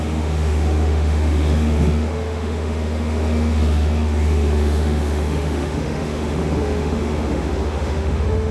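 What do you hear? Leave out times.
Bobcat S150 skid-steer loader's diesel engine running steadily under load as the machine pushes straw bedding across a barn floor, its pitch rising and falling as it works.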